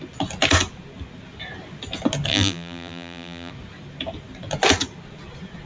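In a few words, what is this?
computer keyboard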